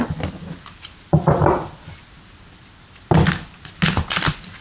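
A Dreaming Way tarot deck being shuffled by hand, overhand, the cards rustling and knocking together in about five short bursts with quieter gaps between.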